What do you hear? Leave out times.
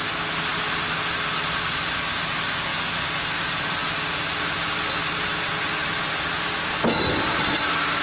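Large band sawmill running steadily while its carriage feeds a monkeypod (rain tree) log through the band blade, a constant mechanical hiss and hum.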